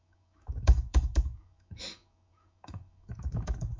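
Computer keyboard typing: a few separate keystrokes about a second in, then a quicker run of keys near the end.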